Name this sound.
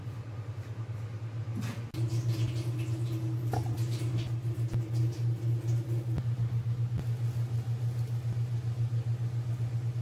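food chopper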